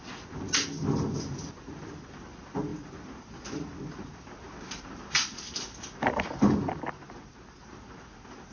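A dead tree branch being broken up by hand: sharp twig snaps and cracks, with a quick cluster of them about six and a half seconds in, and the wood knocking and scraping on the shelter floor. Steady rain falls throughout.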